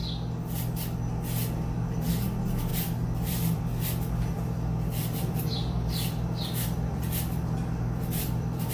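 A carrot being grated on a hand grater: rhythmic scraping strokes, about two a second, over a steady low hum.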